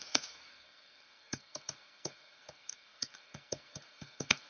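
Typing on a computer keyboard: a few quick keystrokes at the start, a pause of about a second, then a run of irregular keystrokes.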